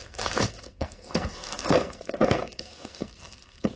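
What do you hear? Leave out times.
Black plastic shipping mailer being torn open and crumpled by hand.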